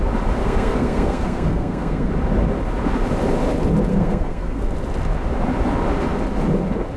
Sea (under a rock)
Phasing, Field-recording, Sea, Waves